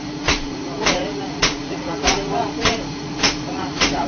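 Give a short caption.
Blacksmith's hand hammer striking red-hot steel on a small anvil.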